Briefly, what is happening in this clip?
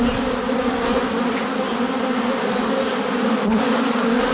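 Honeybees buzzing in front of their hive entrance during orientation flights: a steady many-voiced hum that swells and fades as bees fly close past the microphone.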